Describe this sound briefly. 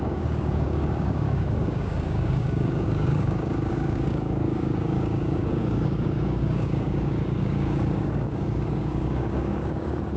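A motor vehicle's engine running steadily.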